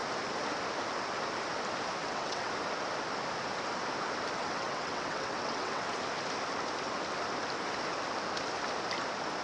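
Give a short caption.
Steady rush of a shallow, rocky river riffle, water running fast over stones around a wading angler's legs.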